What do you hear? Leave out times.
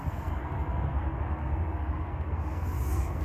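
Steady low outdoor rumble.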